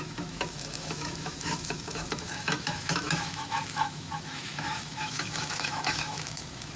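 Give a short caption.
Metal slotted spatula scraping and clicking against a non-stick frying pan as it is worked under a gram-flour omelette, over a light sizzle.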